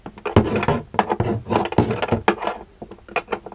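Handling noise from a camera being picked up off the floor and carried: a dense run of knocks, clicks and rubbing that starts about half a second in.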